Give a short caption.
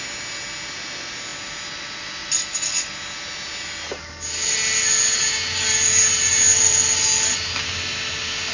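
Fine diamond-grit bur in a rotary engraving drill grinding wet glass to smooth the edges of the engraved design.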